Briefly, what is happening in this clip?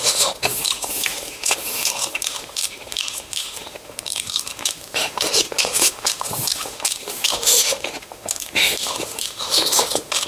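Close-miked chewing and biting of steamed momos (dumplings): a dense, unbroken run of small clicks and smacks from the mouth.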